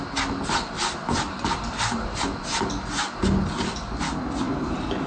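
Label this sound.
spatula stirring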